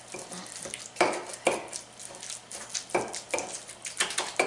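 A stone pestle and a metal tablespoon knocking and clinking against a stone molcajete as onions and cilantro are mashed into guacamole: about eight irregular knocks, a few with a short metallic ring.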